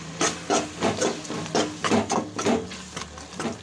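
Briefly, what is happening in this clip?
A metal serving spoon scraping and clinking against the inside of metal cooking pots as cooked rice is scooped out of a pressure cooker into a large aluminium pot. The clatter comes in bursts.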